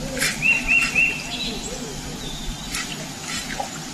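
A bird calling faintly: a quick run of three arched, chirping notes about half a second in, followed by a few light clicks.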